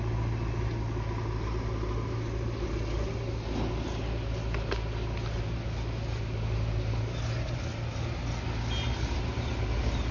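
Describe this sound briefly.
Heavy diesel machinery engine running steadily at a low pitch, with scattered light knocks and clatter.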